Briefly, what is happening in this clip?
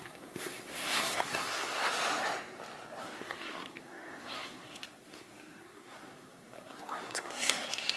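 Hands rummaging down between the tight cushions of an upholstered armchair, rustling in uneven bursts.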